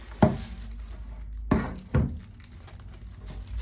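Crinkly rustle of baking paper and freshly iron-fused plastic crisp packets being pressed and handled on a table, with three sharp taps: one about half a second in and two close together near the middle.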